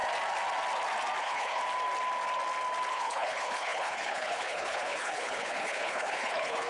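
Audience applauding, with steady clapping throughout.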